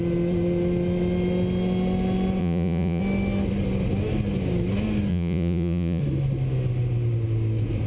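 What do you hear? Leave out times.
Opel Speedster Kompressor's four-cylinder engine heard inside the cabin at speed.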